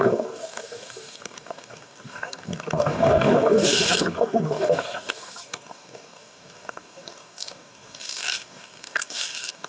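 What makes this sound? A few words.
water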